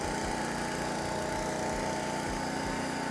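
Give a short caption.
Honda-engined Caiman Rolo 70H flail mower running steadily at an even pitch while mowing tall grass.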